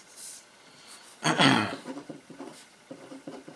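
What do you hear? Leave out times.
Sheets of paper rustling and sliding on a desk.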